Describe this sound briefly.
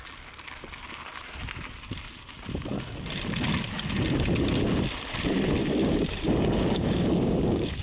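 Mountain bike rolling over a dirt trail, heard from a handlebar-mounted camera: tyre noise and bike rattle under wind buffeting the microphone.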